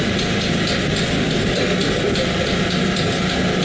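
Barber's scissors snipping, crisp uneven clicks about four a second, over a low steady hum in the shop.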